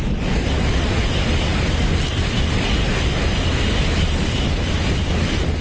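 N700-series Shinkansen bullet train passing through the station at speed without stopping: a loud rush of air and wheel noise swells about half a second in and holds until near the end. Wind buffets the microphone throughout.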